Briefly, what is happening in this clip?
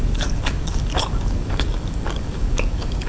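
Close-up chewing and biting of sauced fried chicken wings: soft, irregular crackles and sharp little mouth clicks with no steady rhythm.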